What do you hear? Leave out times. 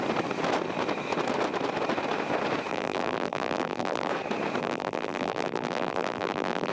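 A steam-hauled passenger train running at speed, heard from a carriage window: steady rushing wind and wheel-on-rail noise.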